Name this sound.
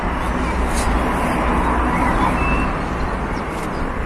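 bird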